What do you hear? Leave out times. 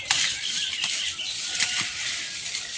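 Corn leaves and stalks rustling as climbing weeds are torn out from among the corn plants.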